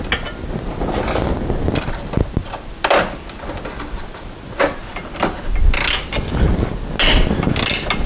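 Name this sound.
ratchet wrench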